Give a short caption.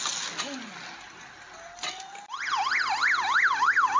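Siren on a blue-lit escort motorcycle.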